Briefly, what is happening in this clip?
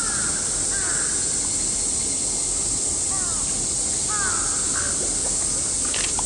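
Summer outdoor ambience: a steady high-pitched drone of cicadas.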